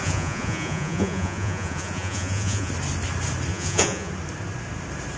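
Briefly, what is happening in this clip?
Handling sounds as a large parrot fish and a big knife are moved about on a wooden chopping block: soft knocks and rubbing.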